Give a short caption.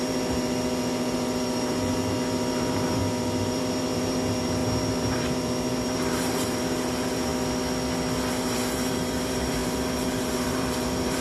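Sun Joe SPX3000 electric pressure washer running steadily with a high motor whine as it drives water through a sewer jetter hose.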